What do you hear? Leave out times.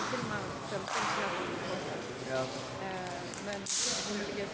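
Indistinct chatter of several people talking in a large hall.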